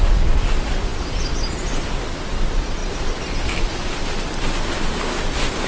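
Knife blade pressing into a green softwood branch to cut a stop cut around it, giving a few short sharp clicks, over steady outdoor background noise with a low rumble early on.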